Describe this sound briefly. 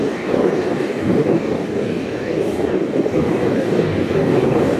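Heavy diesel machinery running steadily: a Kobelco crawler excavator working and a loaded ten-wheel dump truck pulling away, with scattered metallic clanks and rattles.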